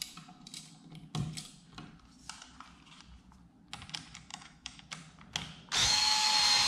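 Light clicks and scrapes of a wire being hooked onto a receptacle's terminal screw. About five and a half seconds in, a Ryobi cordless screwdriver runs steadily for about a second and a half, driving the brass terminal screw down on the black wire, then stops.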